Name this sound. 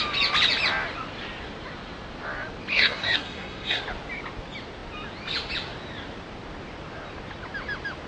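bird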